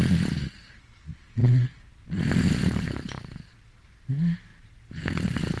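Rhythmic snoring in sleep: each breath has a short low snort followed by a longer raspy snore of about a second, repeating every two and a half to three seconds, with three rasps and two snorts here.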